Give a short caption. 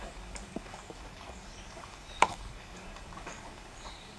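A metal palette knife spreading whipped cream over a cake, a quiet scraping, with a handful of sharp clicks and taps scattered through as the blade knocks against the cake board.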